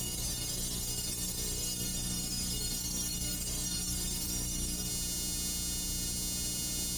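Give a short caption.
Steady hiss and low electrical hum from the playback of a blank stretch of videotape, with no programme sound.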